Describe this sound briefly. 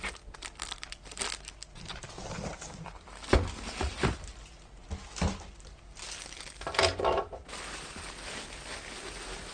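Packaging crinkling and tearing as an online-order parcel is unwrapped by hand, in irregular crackles with a few sharper rustles.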